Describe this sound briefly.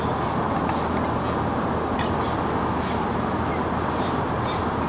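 Outdoor ambience: a steady low rushing background.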